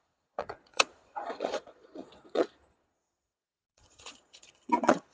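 Hands rummaging in a cooler: a sharp click about a second in, then rustling and scraping as things inside are handled, and a second burst of handling noise about five seconds in.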